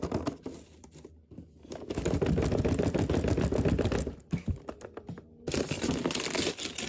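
Gift-wrapping paper crinkling and tearing as it is pulled off a box, in three bursts of crackling, the middle one longest and loudest.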